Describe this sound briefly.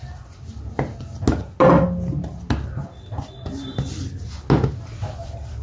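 Wooden rolling pin rolling dough out on a floured rolling board: soft rubbing and rolling strokes, broken by a few sharp wooden knocks.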